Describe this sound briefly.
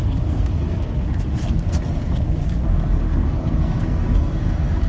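Car driving on a snow-covered road, heard from inside the cabin: a steady low rumble of engine and tyres.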